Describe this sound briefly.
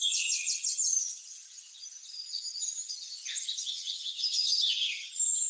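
Songbirds singing in a forest, from a nature-sounds background track.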